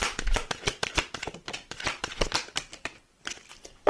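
A deck of oracle cards shuffled by hand: a quick, dense run of card flicks and clicks that thins out after about three seconds.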